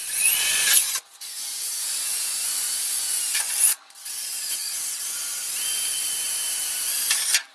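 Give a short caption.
Cordless drill boring holes through a metal footplate.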